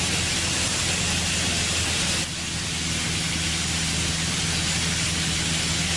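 Piper light aircraft's piston engine running in flight, heard from inside the cockpit: a steady low drone under a constant rush of air noise. The hiss dips briefly about two and a half seconds in.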